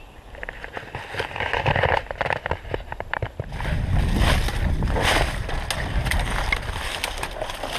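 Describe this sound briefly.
A person moving through dry leaf litter and brush on a rocky slope.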